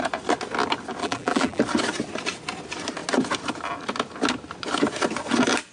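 Fingers working a plastic wiring connector loose from a Tesla Model Y's centre-console data module: irregular small plastic clicks, taps and rustling, with a few sharper clicks.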